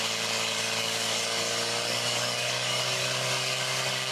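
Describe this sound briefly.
Portable fire pump's petrol engine running hard under load as it drives water through the attack hoses.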